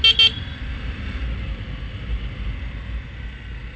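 Two quick, very loud toots of a Honda Grom's horn, a fraction of a second apart just after the start, over the steady low rumble of the motorcycle under way.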